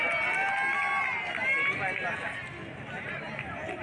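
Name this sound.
crowd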